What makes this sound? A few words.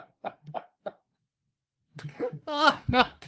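laughter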